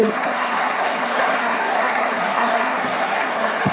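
A man's voice ending a sentence, then an audience applauding steadily. A soft low thump comes near the end.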